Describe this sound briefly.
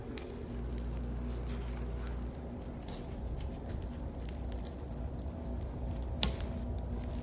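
Rice Krispie treats being cut with a plastic cookie cutter and the scraps torn off: scattered soft crunches, tears and light taps on the mat, over a steady low hum.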